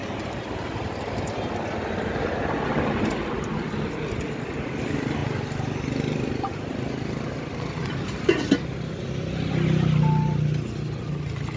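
Road traffic: a steady low engine hum that swells as a vehicle passes about nine and a half seconds in. Two sharp clicks shortly before.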